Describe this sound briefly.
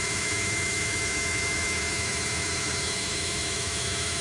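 Chevalier QP2033-L CNC vertical machining center running: a steady high whine over an even hiss, holding one pitch throughout.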